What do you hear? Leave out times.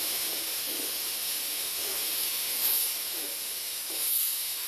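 High-pressure car wash spray wand hissing steadily as it blasts water onto an SUV's body, with brief dips and surges as the jet moves over different panels.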